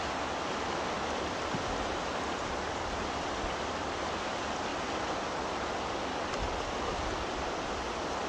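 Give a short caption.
Steady rushing of a river flowing over rocks and shallow riffles.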